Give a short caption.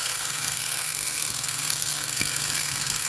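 Electric angle grinder running steadily at full speed, its disc grinding into the metal of a spoked motorcycle wheel near the hub and throwing sparks.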